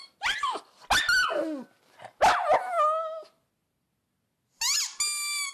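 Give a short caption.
Pug howling in a string of short, high yowls, several sliding down in pitch.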